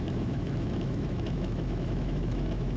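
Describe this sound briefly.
Boeing 737 cabin noise in flight from a window seat over the wing: a loud, steady rumble and rush of the jet engines and airflow.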